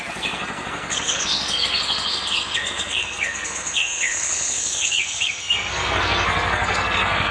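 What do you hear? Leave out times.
Small electric motors of homemade toy tractors running with a steady, rapid rattle while one tractor pulls another out of the mud.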